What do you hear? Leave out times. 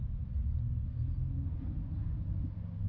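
Steady low rumble of a motor vehicle running, engine and road noise.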